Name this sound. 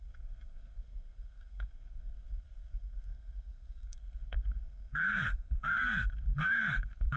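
raven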